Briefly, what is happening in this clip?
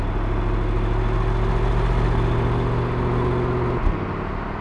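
The 2017 Porsche Panamera Turbo's four-litre twin-turbo V8 running as the car drives along.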